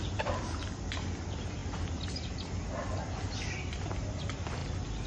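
Footsteps on a concrete path, heard as irregular soft clicks, over a steady low background hum.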